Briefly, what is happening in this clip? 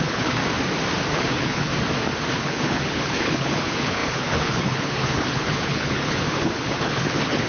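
Steady rushing noise of wind on the microphone and sea water, unchanging throughout.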